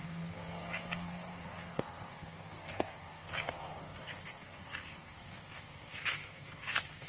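Cicadas singing in a steady, high-pitched drone, with scattered short ticks over it.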